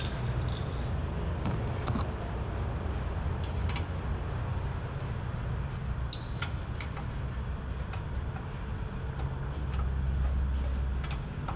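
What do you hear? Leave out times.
Scattered light clicks and taps of a screwdriver and fittings on the fuel pump unit of a scooter fuel tank, over a steady low hum.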